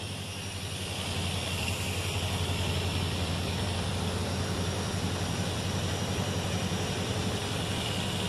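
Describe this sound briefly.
Power tool spinning an abrasive wheel on a threaded rod inside a steel towing socket's bore: a steady low machine hum.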